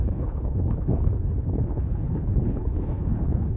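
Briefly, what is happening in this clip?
Wind buffeting the action camera's microphone as it rides down a ski run, with a steady hiss of the board sliding over packed snow.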